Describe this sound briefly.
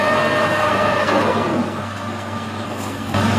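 Metal lathe running with a bar of 303 stainless steel in the chuck.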